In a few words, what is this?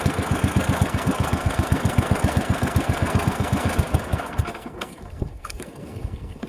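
boat engine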